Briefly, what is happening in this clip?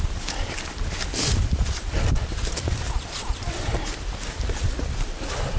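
Trail runners' footsteps on a steep dirt path through brush, irregular and scattered, under a constant low rumble of wind and movement on a camera carried by a running person.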